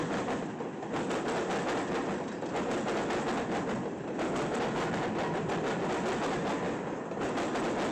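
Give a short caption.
Freight cars of a long train rolling past close by: a loud, steady rumble of steel wheels on rail with clacking.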